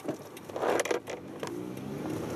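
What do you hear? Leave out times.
Inside the cabin of a 2000 Toyota Yaris with a 1.3-litre VVT-i four-cylinder engine and sports exhaust, driving through town: the engine note rises and falls several times as the car accelerates and eases off. Several sharp knocks and rattles from the car's interior and the road come through over it.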